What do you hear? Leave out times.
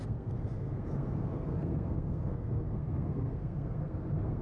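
Steady low rumble of road and engine noise inside a car's cabin cruising on a highway at around 110 km/h.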